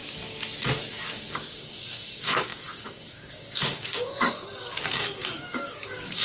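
Kitchen knife slicing green chillies on a plastic cutting board: a handful of sharp, separate taps as the blade strikes the board, at a slow, uneven pace.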